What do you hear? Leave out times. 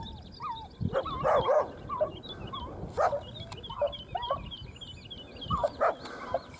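Hare-hunting dogs giving tongue in the scrub, barking and yelping in short bursts while working a hare's scent.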